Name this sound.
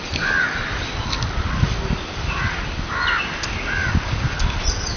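crow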